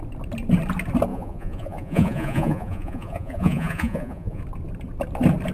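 German Shorthaired Pointer lapping water from a stainless steel bowl: splashing and sloshing in irregular bursts about every second or so.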